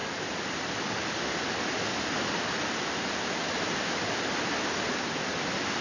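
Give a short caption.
Waterfall rushing steadily: an even, unbroken noise of falling water.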